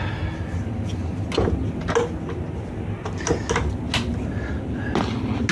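Sharp metallic clicks and knocks, about eight of them at irregular spacing, as steel knife blades are set into an electric heat-treatment kiln and its door is closed.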